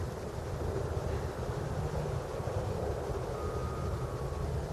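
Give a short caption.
Steady low rumble of wind on the microphone over a distant hum from the port across the harbour.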